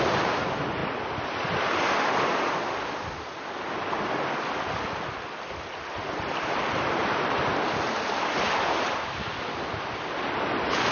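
Small sea waves breaking and washing up a pebble beach, swelling and falling every few seconds, with the loudest breaks just after the start and near the end.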